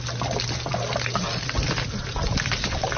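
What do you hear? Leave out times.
Water running and splashing steadily, a continuous trickling and spattering that keeps going without a break.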